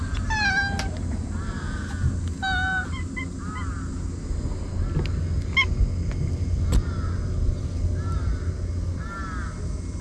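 A cat meowing a couple of times near the start, while birds call throughout in short repeated calls, about one or two a second. A sharp click sounds about six and a half seconds in.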